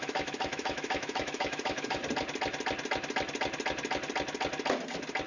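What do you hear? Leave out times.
Single-cylinder Lister CS diesel stationary engine running steadily, with a fast, even beat of its firing and valve gear.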